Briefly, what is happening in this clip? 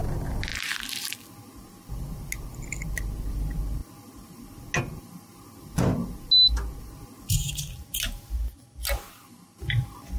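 A metal spatula scrapes soft lipstick out of its tube and scoops chunks of it into a small glass beaker: repeated soft scraping and crunching in short spells.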